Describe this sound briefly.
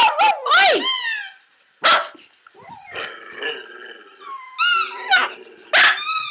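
West Highland Terrier barking and yipping in rapid bursts.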